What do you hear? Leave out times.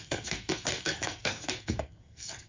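A deck of oracle cards shuffled by hand.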